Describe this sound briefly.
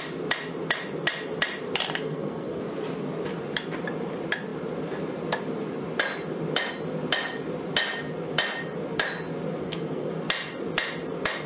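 Hand hammer forging a red-hot 5160 spring-steel knife blank on an anvil.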